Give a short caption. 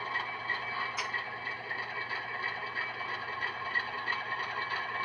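Model locomotive sound decoder playing an ALCO 244 diesel prime mover through the model's small speakers.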